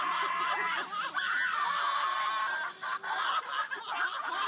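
A group of children shrieking and laughing together, high wavering voices overlapping without a break, in excitement at just having been covered in slime.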